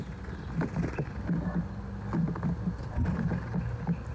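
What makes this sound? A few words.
sparrow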